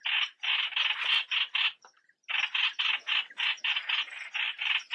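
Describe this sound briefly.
Yellow-vented bulbuls calling.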